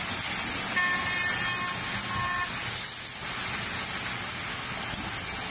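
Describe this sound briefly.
Automatic edge banding machine line running: a steady, loud, hiss-like machinery noise with a thin high whine.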